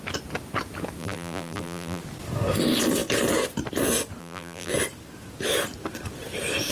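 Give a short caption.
Close-miked wet chewing of spicy ramen noodles and melted cheese, full of small sharp mouth clicks.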